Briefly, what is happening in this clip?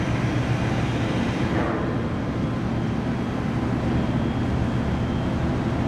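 Car ferry Esan 2000's engines and machinery running with a steady low drone, heard on deck while the ship berths.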